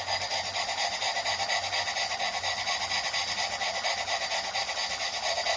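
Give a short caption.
Jensen 20G model steam engine running fast on steam: a steady whirring with rapid exhaust beats too quick to count, and a few steady tones over it.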